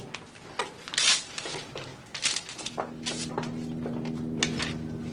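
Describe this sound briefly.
A student getting up from a wooden school desk.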